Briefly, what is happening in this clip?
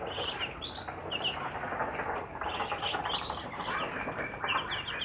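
Young Muscovy ducks peeping over and over in short high calls, over a steady rustle of the birds feeding.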